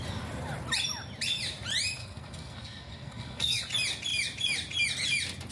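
Parakeets calling with harsh screeches: three calls between about a half and one and a half seconds in, then a quick run of calls, about four a second, in the second half.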